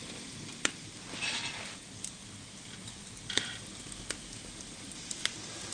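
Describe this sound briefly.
Wood fire burning in an open fireplace insert, crackling with scattered sharp pops over a faint hiss.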